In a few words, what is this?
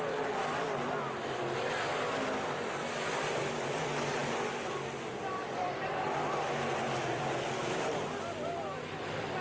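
race car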